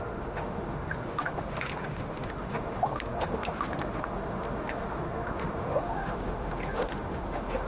Quartier des Bruyères, Ottignies-Louvain-la-Neuve, Belgique - Wavelets
Wavelets on the Louvain-La-Neuve lake. Just near, people tan because it's a very hot day.
Ottignies-Louvain-la-Neuve, Belgium